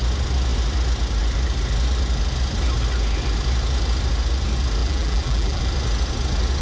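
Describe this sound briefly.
Steady flight-deck noise of a Boeing 737-300 on approach to land: a loud, even low rumble of airflow and engine noise with a hiss above it.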